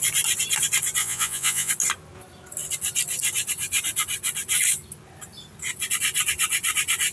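Fast, quiet scratching as a metal tool scrapes around inside a scooter starter motor's end housing to clean it. It comes in three runs with short pauses, with a sharper click about five seconds in.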